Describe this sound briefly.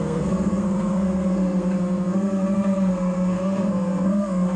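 FPV racing quadcopter's brushless motors (iFlight XING) whining steadily, the pitch wavering up and down with the throttle.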